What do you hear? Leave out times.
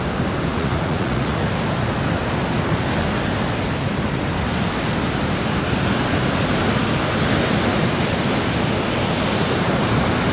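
Sea surf breaking and surging over shoreline rocks: a loud, continuous rush of crashing waves.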